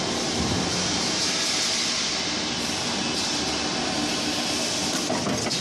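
Steel strip cut-to-length line running, feeding flat strip through its roller straighteners, with a continuous mechanical rattle and hum. A couple of sharp metal clanks come near the end.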